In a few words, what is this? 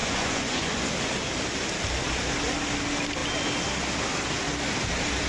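water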